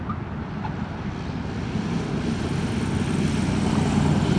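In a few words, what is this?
propeller airplane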